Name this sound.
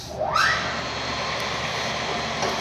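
workshop noise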